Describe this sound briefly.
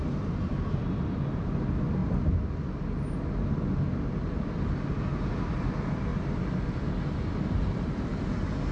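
Steady road noise from a car driving through city traffic: low engine and tyre rumble with the hiss of surrounding vehicles.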